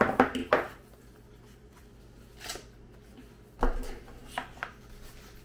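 Handling sounds of a power cord being wrapped around a corded random-orbit palm sander: a quick run of cord clicks and rubs, then the sander's plastic body knocking on a stone countertop about three and a half seconds in, with a few lighter clicks after.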